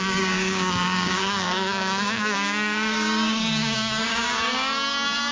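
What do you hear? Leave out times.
Gasoline RC powerboat with a two-stroke chainsaw-type engine running at speed, its high engine note rising and falling as the throttle and distance change.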